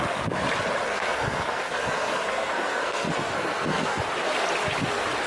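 Kayak paddles splashing and churning the pool water as canoe polo players manoeuvre, a steady wash of water noise with a few sharp clicks. Wind buffets the microphone with irregular low thumps.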